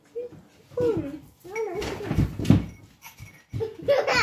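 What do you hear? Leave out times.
Children laughing in three bouts, with a little speech-like babble mixed in.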